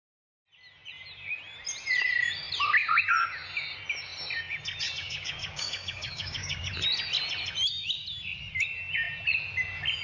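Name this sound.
birds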